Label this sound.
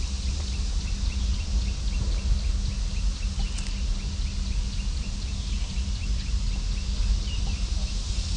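insects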